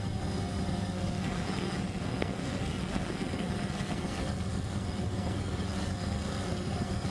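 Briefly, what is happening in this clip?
DJI Phantom 2 quadcopter's four T-Motor MN2214 motors and propellers in flight, heard from the GoPro slung beneath it: a loud, steady buzz whose pitch shifts slightly now and then as the motor speeds change.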